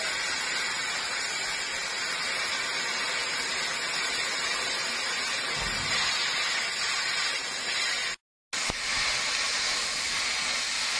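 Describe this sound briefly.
Gas cutting torch hissing steadily as it cuts through container sheet steel.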